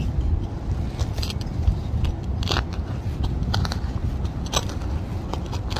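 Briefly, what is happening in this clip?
Hand trowel digging into garden soil.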